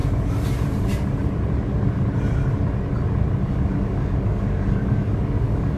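Steady low mechanical hum of kitchen background, with a couple of faint taps about half a second in.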